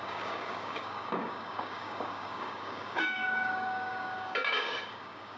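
A spatula stirs and scrapes thick curry masala sizzling in a nonstick pot. About three seconds in a clang rings on for over a second, and a second clatter follows about a second later.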